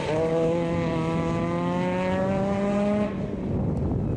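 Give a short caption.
Citroën Saxo VTS competition car engine, revving hard and falling back again and again as the car accelerates, changes gear and brakes through a slalom course.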